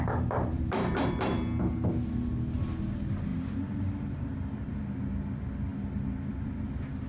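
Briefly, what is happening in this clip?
Westinghouse hydraulic elevator running: a steady low hum of the car travelling.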